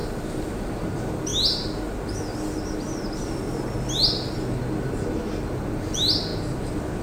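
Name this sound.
canary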